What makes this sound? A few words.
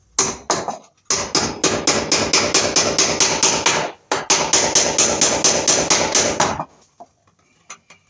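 hammer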